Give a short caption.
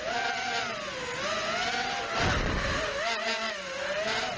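Brushless motors and propellers of a ZMR FPV racing quadcopter, recorded on its onboard camera: a whine that keeps rising and falling in pitch as the throttle changes. Low rumbles of wind buffet the microphone several times.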